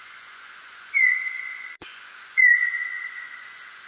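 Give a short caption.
Bat calls (멧박쥐) brought down to audible pitch, heard as four whistle-like tones at uneven intervals. Each is a quick downward slide into a steady tone that fades away, over a steady hiss; the third is the loudest. A single sharp click sounds just before it.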